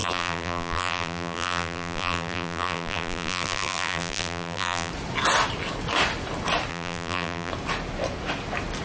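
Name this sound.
rusk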